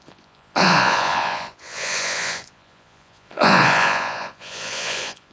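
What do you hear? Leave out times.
A man breathing hard through a set of dumbbell flies.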